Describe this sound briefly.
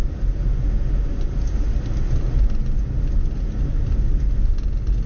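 A steady low rumble of road and engine noise inside a moving car's cabin as it drives along a paved street.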